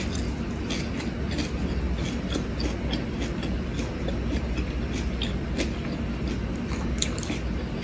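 Close-up chewing of raw leafy ulam greens: a quick, irregular run of small crisp crunches and clicks from the mouth.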